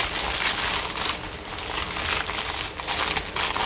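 Plastic packaging crinkling in irregular rustles as small plastic bags of diamond-painting drills are handled.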